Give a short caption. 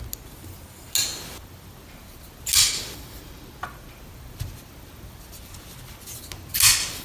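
Shirogorov Neon Lite flipper knife being flicked open and shut.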